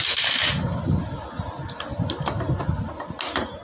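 A short burst of hissing in the first second, then scattered light metallic clicks and taps from work on a Honda Shine motorcycle engine's cylinder head and valve gear, over a low background rumble.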